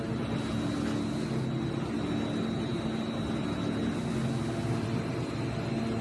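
Plastic film recycling machine running with a steady, even drone and hum, with no change in load.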